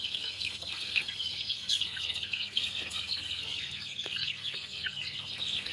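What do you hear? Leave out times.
Flock of young chickens peeping nonstop, many high chirps overlapping into a dense chatter.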